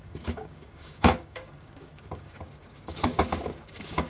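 Tongs and a live crab's claws and legs clicking, tapping and scraping against a hard plastic tray as the crab is prodded. There is one loudest knock about a second in and a quick run of taps about three seconds in.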